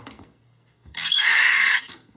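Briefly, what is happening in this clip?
Manual toothbrush scrubbing teeth.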